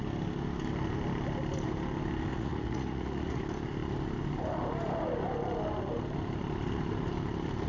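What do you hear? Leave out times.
Riding lawn mower engines running hard, a loud steady engine din without letup.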